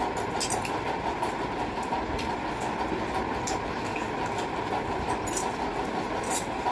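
Steady rushing noise of an electric fan running, with a few faint clicks of eating over it.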